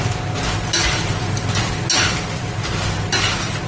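Whole shrimp sizzling in a stainless steel frying pan as they are stir-fried with wooden chopsticks, the chopsticks knocking against the pan four times about a second apart.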